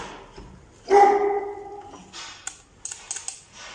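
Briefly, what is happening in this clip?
A dog barking in three bursts.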